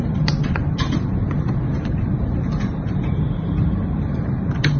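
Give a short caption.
Handling noise of a small plastic kids' camera being worked into a soft silicone cover: scattered light clicks and rubbing over a steady low hum.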